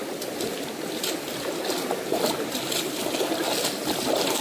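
Shallow stream running over stones, with rubber-booted footsteps splashing through the water, growing louder and more frequent in the second half as the wader comes close.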